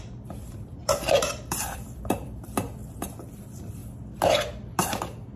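Metal tongs tossing oiled cut vegetables in a stainless steel mixing bowl: irregular clinks and scrapes of metal on metal, the louder hits ringing briefly.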